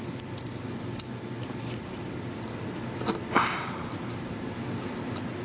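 Screwdriver working a small screw into the metal housing of an internal card reader and floppy drive unit: scattered light metallic clicks and clinks, with a short scrape a little past halfway.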